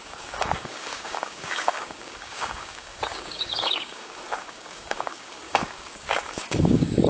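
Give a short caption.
Footsteps of a person walking along a dirt path and grassy riverbank, soft irregular steps and scuffs.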